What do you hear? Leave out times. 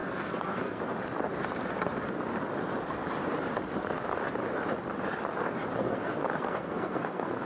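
Ice rink activity: skates scraping and carving the ice.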